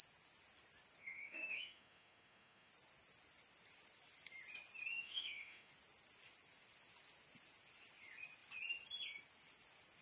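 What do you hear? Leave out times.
Steady high-pitched insect drone.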